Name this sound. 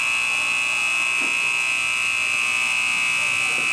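arena buzzer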